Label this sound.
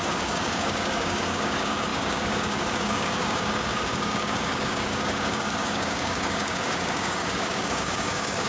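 diesel engine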